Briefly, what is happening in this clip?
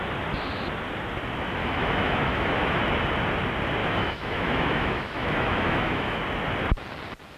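Shortwave static hiss from an Icom IC-R70 communications receiver tuned between stations.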